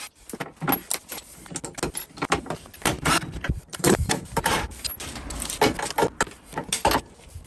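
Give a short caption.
Irregular metallic clinks and knocks of bolts, tools and the steel swing-away wheel carrier being handled while it is bolted to its hinges.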